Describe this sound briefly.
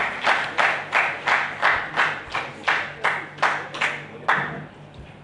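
Audience applause in a hall.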